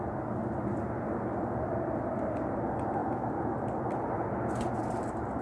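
Steady low background rumble and hum, with a few faint ticks of a woodpecker pecking at crushed nuts on a concrete ledge and a brief cluster of clicks about five seconds in.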